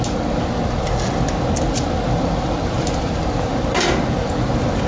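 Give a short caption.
Scattered clicks and light rattles of plastic wire connectors being unplugged and a circuit board being handled inside an air conditioner's electrical box.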